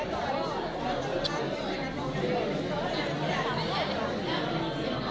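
Crowd chatter: many people talking at once, their voices overlapping into a steady babble.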